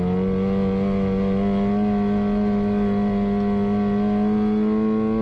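Off-road race vehicle's engine heard from inside the cab, held at high revs with its pitch slowly climbing after a short break at the start. It eases off at the very end.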